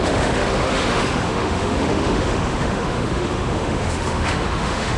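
Steady wind rumbling on the microphone, with waves washing against the jetty rocks.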